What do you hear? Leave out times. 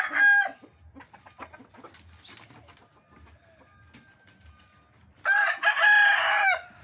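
Roosters crowing.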